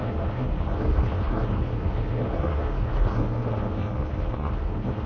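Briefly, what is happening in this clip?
Steady road and drivetrain noise inside a 2008 Ford F-150's cab cruising at about 60 mph: an even low rumble with a faint steady hum.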